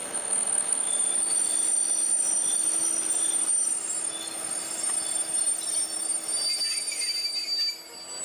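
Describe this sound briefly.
V/Line diesel locomotive and its passenger carriages passing, the train growing steadily louder as it approaches.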